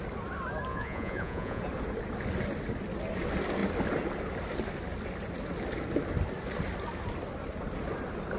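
Steady wind on the microphone with sea waves at the shore.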